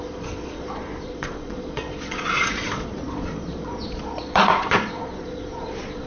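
Soft rustling as a ripe plantain is peeled and handled. About four and a half seconds in come two sharp clatters, half a second apart, as kitchen utensils are set down.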